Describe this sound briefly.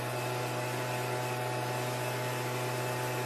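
Leaf blower running steadily, blowing debris off the strawberry rows.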